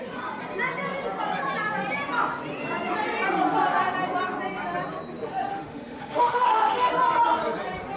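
Several people talking and calling out at once, overlapping chatter, with a louder stretch of voices about six seconds in.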